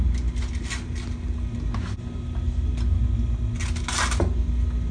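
Metal kitchen tongs clicking and a zip-top plastic bag rustling as sous vide chicken breasts are lifted out of the bag and set down on a foil-lined tray. There are a few short handling noises, with the longest and loudest rustle about four seconds in.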